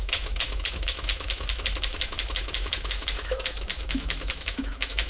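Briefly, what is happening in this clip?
Typewriter keys clacking in quick, steady runs of strokes.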